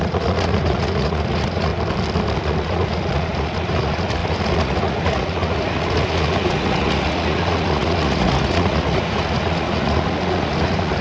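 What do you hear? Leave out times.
Steady wind and road rumble from riding an electric scooter along a city street, with wind buffeting the microphone.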